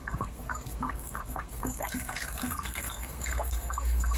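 Petrol dripping and trickling from a bottle's nozzle into a small plastic funnel set in the neck of an aluminium bottle: a faint, quick, irregular run of small drips and splashes. A low rumble builds near the end.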